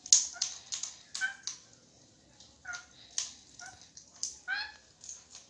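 African grey parrots eating sunflower seeds from a hand: a run of sharp beak clicks and cracks on the seeds, with short squeaky calls now and then and one rising call near the end.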